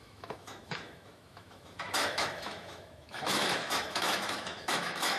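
Scraping and rustling with sharp knocks against a wooden box, in two loud spells: one about one and a half seconds in, a longer one from halfway on.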